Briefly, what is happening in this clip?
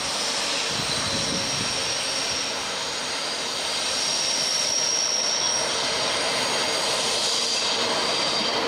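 ICE high-speed train approaching slowly round a curve, its running noise growing steadily louder.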